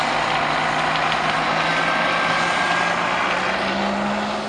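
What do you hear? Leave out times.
Prevost H3-45 diesel motor coach pulling away and driving off, its engine fading with distance, the pitch dropping through a gear change and later rising and falling again.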